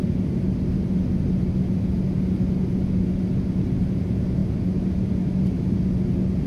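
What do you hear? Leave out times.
Steady in-flight cabin noise of a Boeing 787-9 heard from a window seat beside the engine: a constant rumble of engine and airflow with a steady low hum.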